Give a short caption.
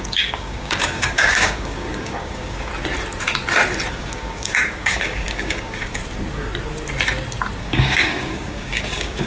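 A raw crab's shell being pried and picked apart by hand: short sharp cracks and clicks of shell at irregular intervals, with soft wet handling of the meat and roe.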